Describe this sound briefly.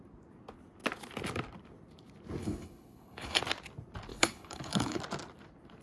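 Plastic packaging being handled.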